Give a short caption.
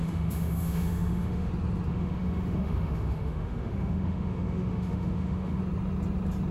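Inside an Agora Line city bus with a Voith automatic gearbox.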